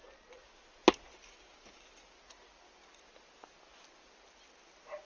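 Two sharp knocks of stone masonry work, a stone being struck or set against stone, about a second apart, the second much louder.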